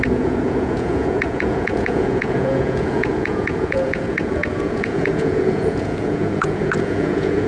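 Smartphone keyboard key-press clicks as a text message is typed, in quick runs of short, sharp ticks, then two sharper clicks near the end as the message is sent.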